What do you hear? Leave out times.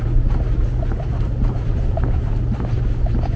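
Footsteps on a trail: a soft, irregular crackle of many small ticks, over a steady low rumble.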